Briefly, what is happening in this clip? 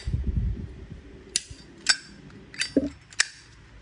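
Zippo lighters being handled: a series of about ten sharp metallic clicks and clinks at irregular intervals.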